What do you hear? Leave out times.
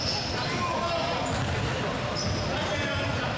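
Basketball game in a large gym: the ball bouncing on the hardwood court and players' voices calling, all echoing in the hall.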